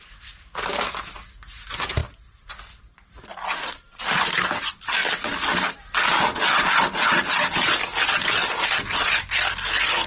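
A run of rough scraping and rubbing strokes, scattered at first, then quick and close together through the middle, thinning out near the end.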